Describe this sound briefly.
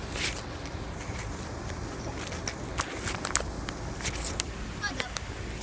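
Handling noise from a handheld phone: scattered rustles, scrapes and knocks over a steady low rumble, with faint voices in the background.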